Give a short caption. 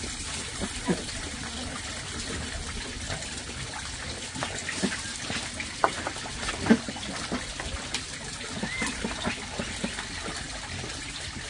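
Cooking at a wood-fired clay hearth: scattered clinks and knocks of metal pans, a tray and utensils over a faint hiss of the open fire.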